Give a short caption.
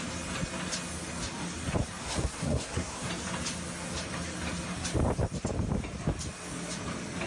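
Automatic board book binding machine running: a steady mechanical hum and hiss, with frequent clicks and knocks from its moving parts.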